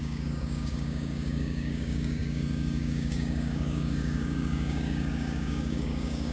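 Engines of a John Deere side-by-side and its towed Swisher rough-cut mower running steadily. Near the end come a few sharp knocks as a portable speaker is picked up and set back by the cargo bed.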